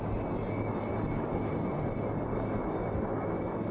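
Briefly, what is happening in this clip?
Jet engine noise from a formation of F-16 Fighting Falcons flying overhead.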